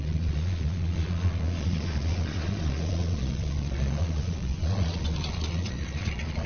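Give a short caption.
Freight train of lumber-loaded centerbeam flatcars rolling past, a steady rumble of wheels on rail that is strongest in the low end.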